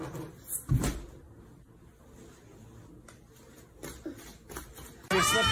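A few soft knocks and thumps over a quiet room background, then loud excited voices and laughter starting near the end.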